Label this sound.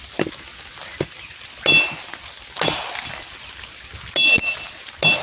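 machete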